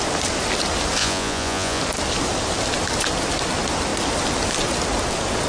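Japanese macaques gnawing and stripping tree bark: irregular crisp ticks and snaps, a dozen or more, over a steady soft hiss.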